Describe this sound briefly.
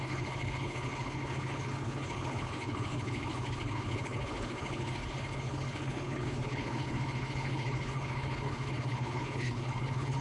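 Work Sharp Ken Onion Edition sharpener's electric motor driving a leather stropping belt.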